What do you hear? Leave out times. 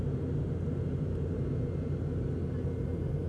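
Boeing 717-200 cabin noise in the climb after takeoff, heard from an aft window seat near the jet's two rear-mounted Rolls-Royce BR715 turbofan engines. It is a steady low drone with several steady hum tones and an even hiss of air over it.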